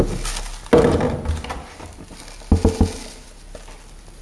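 Washing powder poured and shaken out of its packet into a washing machine's detergent drawer: a rustling pour starts about a second in and fades. Three quick knocks follow near three seconds in.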